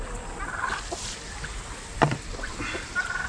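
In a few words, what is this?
fowl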